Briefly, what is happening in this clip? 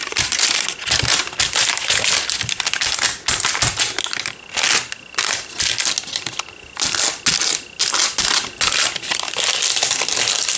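Crinkly material being crumpled and handled, with rapid crackles following one another almost without a break, as the nail art work mat is cleared up.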